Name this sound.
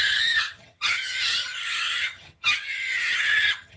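dog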